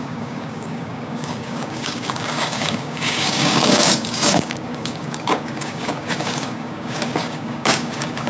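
Small cardboard subscription box being opened by hand, with packing material crinkling and rustling. Quiet at first, it builds to a loud crinkling a few seconds in, with a sharp click about four and a half seconds in and another near the end.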